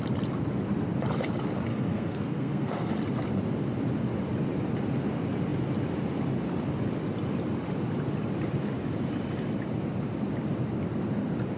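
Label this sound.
water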